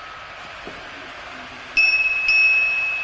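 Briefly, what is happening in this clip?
A row of small hanging bells rung one after another, each giving a clear tone that rings on and fades.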